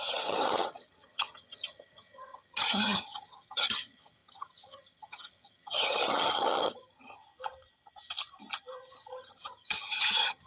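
A person blowing on and slurping noodles off a fork: four long, airy blows and slurps a few seconds apart, with chewing and light clicks of the fork between.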